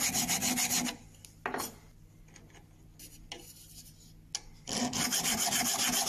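A metal file rasping across a steel screw clamped in a vise in quick, even strokes, cutting grooves so that epoxy will grip the thread. The filing stops about a second in, a couple of faint knocks follow, and it starts again near the end.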